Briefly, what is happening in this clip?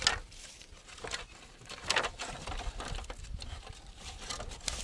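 Hands scraping and rustling in dry dirt and handling thin bamboo strips: a handful of short scratchy scrapes, the last one longer.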